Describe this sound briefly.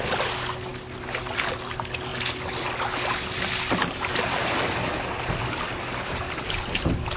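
Water splashing from kayak paddle strokes and rushing along the hull, with wind on the microphone and a steady low hum underneath.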